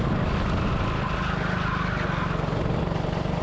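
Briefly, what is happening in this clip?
An 18 hp super kart's engine running hard at racing speed, heard from onboard the kart, its note shifting as it comes off and back onto the throttle.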